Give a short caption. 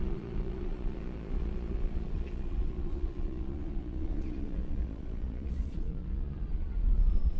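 Cabin sound of a Karosa B931E city bus under way: its diesel engine running over a steady road rumble, the engine note rising and falling in pitch as the bus pulls and changes speed.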